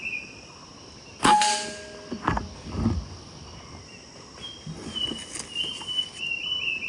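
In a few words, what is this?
gun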